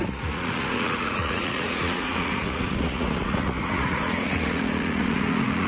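Steady road noise of a car on the move, with engine and tyre noise. A motorcycle engine passes close by near the end.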